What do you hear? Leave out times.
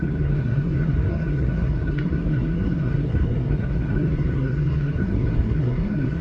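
Cabin noise of a Boeing 737-800 taxiing, its CFM56-7B turbofans running at low taxi thrust: a steady low hum with a thin, steady high whine.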